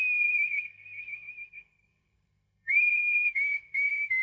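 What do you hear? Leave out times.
A person whistling commands to a dog.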